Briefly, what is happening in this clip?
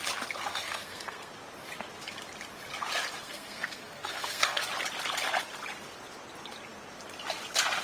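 Hands and feet sloshing and splashing in shallow muddy water, in irregular bursts with short quieter gaps between them.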